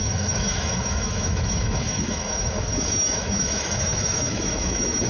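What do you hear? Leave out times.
Boeing 929 Jetfoil's gas turbine engines running as the vessel moves off from the pier.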